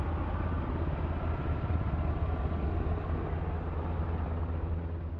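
Boeing 757 twinjet's turbofan engines, a steady loud rumble as the airliner passes low overhead, fading out near the end.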